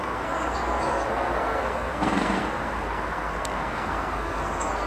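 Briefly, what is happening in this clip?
Great spotted woodpecker drumming.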